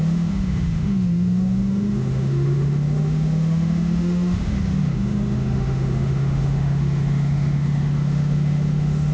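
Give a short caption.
Factory Five GTM's Corvette Z06 V8 engine, heard from inside the cabin while driving.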